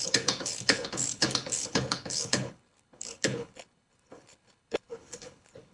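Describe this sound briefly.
Small socket ratchet clicking in runs of fast clicks, broken by short pauses, as two half-inch nuts on a walk-behind mower's differential bracket are tightened back up.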